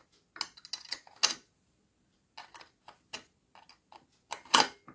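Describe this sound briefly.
Irregular small metallic clicks and taps of a hand tool on the nuts of an electric kettle's base contact assembly as they are tightened.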